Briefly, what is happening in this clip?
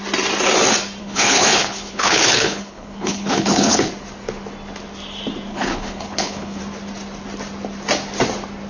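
Cardboard shipping box being opened by hand with a cutter.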